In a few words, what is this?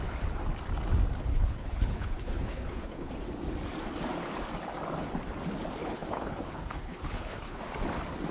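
wind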